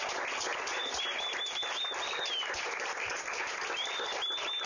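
Audience applauding steadily, with a shrill whistle from the crowd that warbles up and down in two stretches, the second starting about three and a half seconds in.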